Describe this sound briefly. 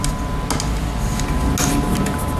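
Irregular light clicks and taps of a plastic hook against the plastic pegs of a rubber-band loom board as rubber bands are set and straightened.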